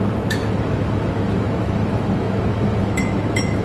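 A metal spoon clinking against a glass beaker while stirring nectar solution until the sweetener dissolves: one short ringing clink about half a second in, then three more near the end. A steady low hum runs underneath.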